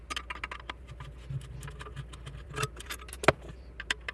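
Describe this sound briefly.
Screwdriver taking screws out of a power bar's solid metal case, in sped-up footage: scattered metallic clicks and short scrapes, with small screws clinking onto the tabletop.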